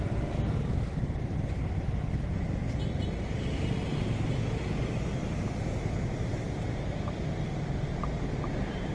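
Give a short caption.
Road traffic of cars and motorcycles running, a steady low rumble of engines and tyres close by.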